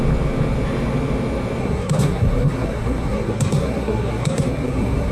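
Computer mouse button clicking four times, each click a quick pair of sharp ticks, spaced unevenly about a second apart, over a faint low hum.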